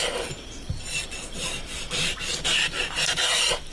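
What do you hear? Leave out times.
Kitchen knife slicing sturgeon fillet on a wooden chopping board: irregular scraping strokes of the blade through the flesh and against the board.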